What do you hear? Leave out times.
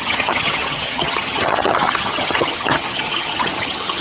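A small brook trickling under a wooden footbridge.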